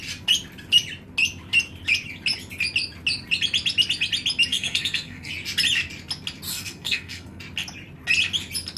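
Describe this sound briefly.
Lovebirds chattering: rapid, high chirps and squeaks in dense runs that swell and fade, with short clicks mixed in.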